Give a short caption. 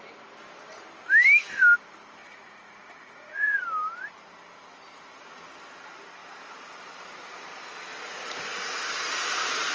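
A person whistling: a short rising whistle.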